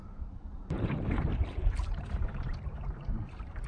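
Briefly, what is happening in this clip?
Water sloshing and trickling around a Sportspal canoe as it moves along.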